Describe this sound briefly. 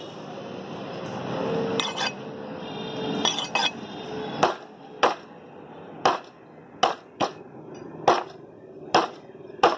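Butcher's cleaver chopping pork on a wooden block.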